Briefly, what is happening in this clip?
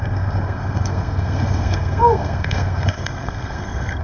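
A dog's paws thudding over grass as it runs and turns, over a low steady rumble.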